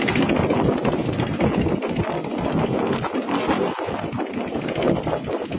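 Wind rushing over the microphone on open, choppy river water, a steady, irregular noise with no clear engine tone.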